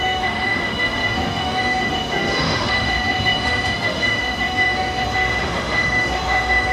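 NS DM '90 diesel multiple unit approaching on the rails, its rumble building slowly, with a level-crossing bell ringing steadily over it.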